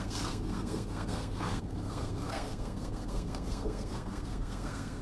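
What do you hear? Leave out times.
A cloth rag rubbed back and forth over the oily cast-iron guideways of a milling machine saddle in repeated wiping strokes.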